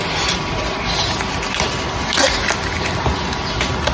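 Paper booklets and a card being handled and shuffled by hand, with a few short, sharp paper flicks about halfway through, the loudest a little past the middle, over a steady low background.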